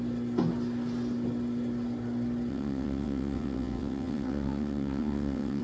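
Electric pottery wheel motor humming steadily as the wheel spins, with a short brief sound a little under half a second in.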